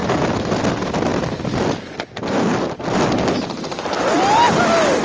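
Wind buffeting the skydiver's helmet camera microphone just after the parachute has opened, coming in uneven gusts with two brief lulls. About four seconds in there is a short pitched sound that rises and then falls.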